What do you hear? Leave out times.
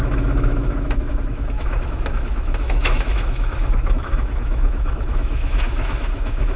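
Small utility vehicle's engine running at low speed while it manoeuvres, heard from the camera fitted on board.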